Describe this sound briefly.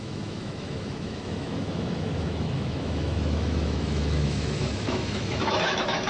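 Chopped shallots sizzling gently in butter in a small frying pan.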